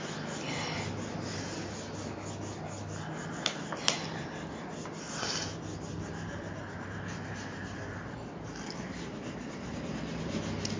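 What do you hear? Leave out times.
Purple wax crayon rubbing rapidly back and forth over the paper of a colouring book, shading in a large area with quick, even strokes. A few sharp clicks come through now and then.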